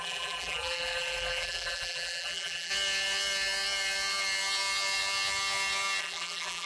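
Ryu RMT6 oscillating multi-tool's electric motor running free with a loud, high-pitched whine. It steps up in pitch about half a second in and again a little later as the speed dial is turned up to level 3, then drops near the end as the speed is turned down. It is very noisy for a tool of this size.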